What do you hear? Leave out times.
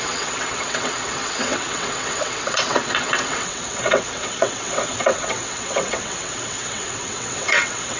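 Scattered clicks, taps and small rattles of wires, bolts and plastic parts being handled and fitted on a generator's terminal box.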